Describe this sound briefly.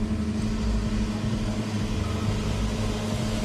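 Tractor engine under load driving a Kverneland 3332FT front disc mower and 5087MN butterfly disc mowers through standing grass. A steady drone with a constant hum and a busy hiss from the cutting.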